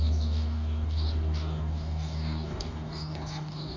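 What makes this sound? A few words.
bird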